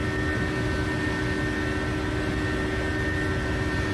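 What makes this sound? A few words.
heat gun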